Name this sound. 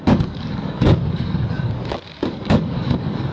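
fireworks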